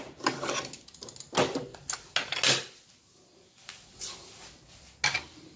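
Hitachi TRK-8240RM boombox's cassette deck keys and door clicking and clunking as they are worked by hand. There is a string of separate knocks in the first three seconds, the loudest about two and a half seconds in, and one more just after five seconds.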